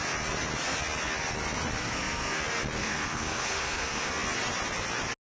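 Tesla coil arcing: a steady, loud, noisy electrical discharge that cuts off abruptly just before the end.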